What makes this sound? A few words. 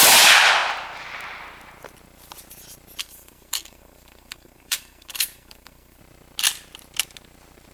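rifle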